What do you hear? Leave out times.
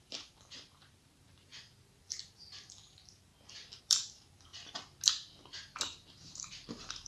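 Close-miked chewing of a mouthful of rice and mustard fish curry.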